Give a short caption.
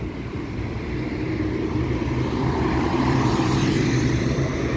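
Road traffic with wind rumbling on the microphone.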